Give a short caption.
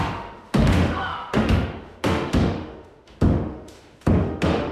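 Claw hammers striking drywall, several people hitting out of step.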